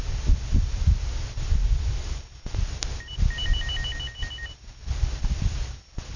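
Gusty wind rumbling on the microphone. About three seconds in comes a click, then a quick run of short high beeps that alternate between two pitches for about a second and a half.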